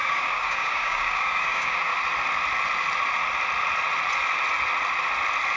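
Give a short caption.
Hydraulic pump of a radio-controlled Kubota U17 mini excavator whining steadily while the machine digs soil and swings to load it into a truck bed.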